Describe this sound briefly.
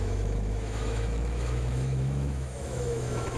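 Heavy truck's diesel engine heard from inside the cab, running hard and revving up and down as the truck is driven around in drifts. A few short sharp sounds cut through, and a faint high beep repeats regularly throughout.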